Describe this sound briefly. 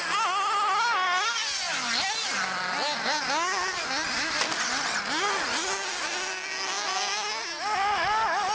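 Radio-controlled cars' motors revving on a dirt track, several at once, their pitch rising and falling quickly with the throttle.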